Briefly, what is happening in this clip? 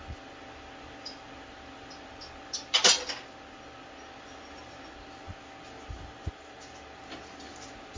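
Hands peeling adhesive emblem letters off their plastic backing strip: small clicks and rustles.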